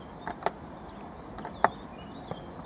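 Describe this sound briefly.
Stiff, rusted tripod head clicking and clucking irregularly as the camera pans, about a dozen sharp clicks.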